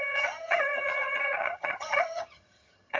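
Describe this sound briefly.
A man imitating animal calls with his voice: several long, held yelping cries like a dog hurt by a stick.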